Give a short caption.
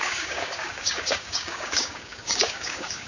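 Muddy water splashing and sloshing as a plastic basket is dipped and shaken through it, in short irregular splashes.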